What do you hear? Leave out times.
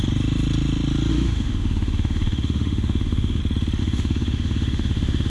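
Husqvarna FC450 dirt bike engine running while riding.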